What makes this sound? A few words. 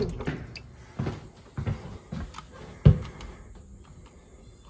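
condensate pump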